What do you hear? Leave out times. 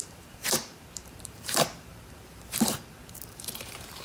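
A big batch of freshly mixed clear glue slime, still cloudy with trapped air, pressed and poked by hand.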